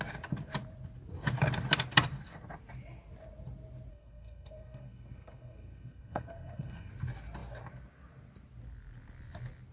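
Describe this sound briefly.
Small clicks, taps and rustles of hands handling wires and a plastic light fitting under the bottom edge of a car door.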